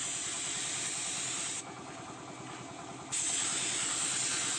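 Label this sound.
spray gun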